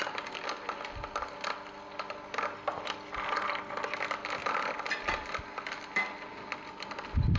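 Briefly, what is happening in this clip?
Omega Sana EUJ-707 slow auger juicer running, its auger crushing soaked almonds with irregular crackling and clicking over a low steady hum.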